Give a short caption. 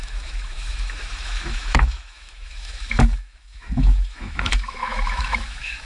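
Sea water splashing and rushing around a camera dipped at and under the surface beside a boat's hull.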